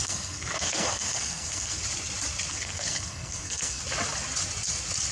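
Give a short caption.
Young macaques splashing and sloshing in shallow pond water.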